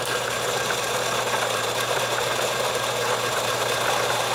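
Small electric motor of a motorized egg-decorating spinner running steadily, turning an egg while it is painted, with a steady hum and a few light ticks.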